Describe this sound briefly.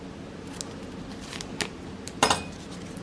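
Small craft tools and pieces handled on a tabletop.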